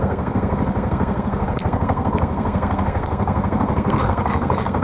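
A boat engine running steadily at idle. A few sharp ticks sound over it, one about two seconds in and three in quick succession near the end.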